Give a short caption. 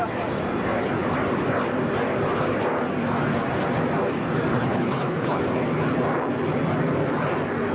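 JF-17 Thunder fighter jet flying overhead.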